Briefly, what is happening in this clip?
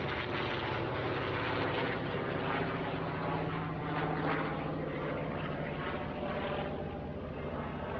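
A World War II warbird's radial piston engine running at power.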